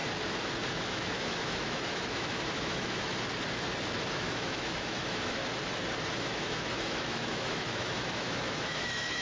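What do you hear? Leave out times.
Band saw running steadily while its blade cuts a striped wooden cutting-board blank fed with a push stick.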